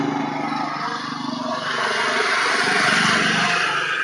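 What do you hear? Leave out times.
A motor vehicle going by on the road: an engine hum.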